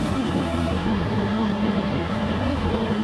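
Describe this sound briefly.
2000 Hissmontering holeless hydraulic elevator in travel.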